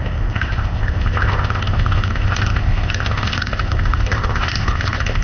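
Small creek's water trickling steadily, with scattered light clicks.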